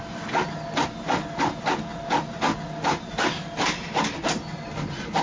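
Brother MFC-J491DW inkjet printer printing a page: a regular clack about three times a second as the print head shuttles across, over a faint steady hum.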